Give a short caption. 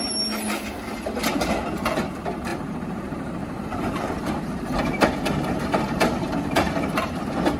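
Heil Rapid Rail automated side-loader garbage truck running as it pulls up to the curb. Its hydraulic arm lifts a trash cart and dumps it into the hopper.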